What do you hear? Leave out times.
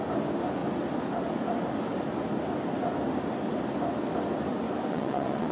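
Steady blower noise of a laminar flow cabinet running.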